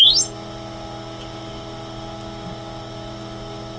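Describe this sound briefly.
TRS-80 Model 4P's built-in speaker finishing the diagnostic disk's sound test.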